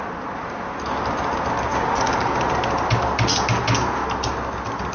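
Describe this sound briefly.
Computer keyboard keys being typed.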